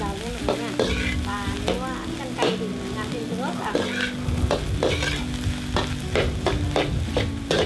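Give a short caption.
A metal ladle scrapes and clanks against a steel wok as egg fried rice is stir-fried, with the rice sizzling in the hot pan. The clanks come irregularly.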